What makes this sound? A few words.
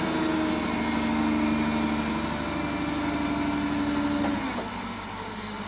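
forklift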